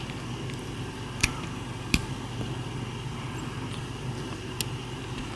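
Zipper on a fabric cushion cover clicking as a cat bites and tugs at it: four short sharp clicks, the loudest about two seconds in, over a steady low hum.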